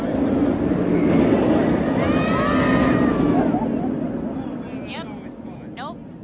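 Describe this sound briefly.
Kumba, a B&M steel looping roller coaster, with a loaded train passing close on the track.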